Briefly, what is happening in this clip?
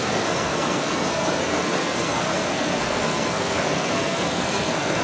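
Large bed-type milling machine running, its universal milling head traversing along the table: a steady, even rushing noise with a faint constant whine and no knocks or breaks.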